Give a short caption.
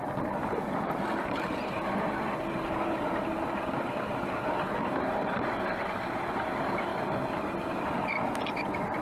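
Rolling rattle of a G scale garden-railway train heard from a camera riding on a wagon, with scattered sharp clicks of wheels on the track.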